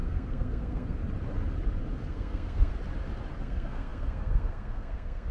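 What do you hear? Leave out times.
Wind buffeting the microphone outdoors: a steady, uneven low rumble with a faint hiss over it.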